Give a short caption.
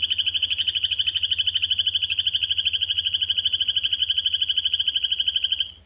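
Male Kokoe poison frog (Phyllobates aurotaenia) giving its territorial call: one long, rapid, high-pitched trill.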